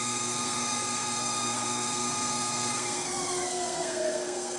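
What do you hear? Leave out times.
Ransome Model 60P welding positioner's electric drive motor and gear train running with a steady whine.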